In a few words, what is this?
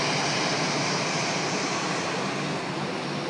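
jet airliner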